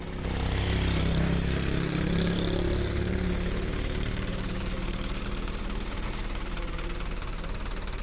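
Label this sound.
truck engine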